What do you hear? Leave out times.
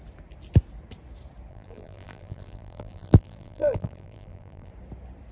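Football being kicked and caught in a goalkeeper drill.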